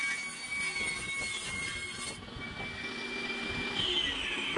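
Benchtop table saw running and cutting a sheet of plywood: a steady motor whine with a hissing cut noise that stops about two seconds in. Near the end the whine drops in pitch as the saw winds down, with a single click.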